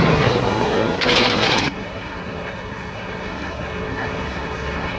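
A rock blast going off: a deep boom with falling debris that fades over about a second, and a sharp crack near one and a half seconds in. The sound then cuts off abruptly, leaving a faint hiss.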